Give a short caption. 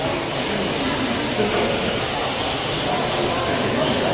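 1/12th-scale LMP12 electric RC race cars with 10.5-turn brushless motors lapping a carpet track, their faint high-pitched motor whines rising and falling as they accelerate and brake, over a steady murmur of voices in a reverberant hall.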